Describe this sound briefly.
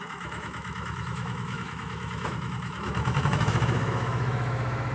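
Mini tractor loader's engine running.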